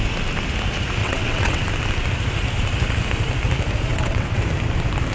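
Light rain falling on a wet street: a steady hiss of rain with scattered small drop ticks.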